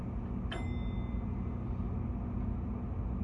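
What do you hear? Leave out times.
Steady hum inside the cab of a Keio 5000 series train standing at a stop signal, its onboard equipment running while the train is stationary.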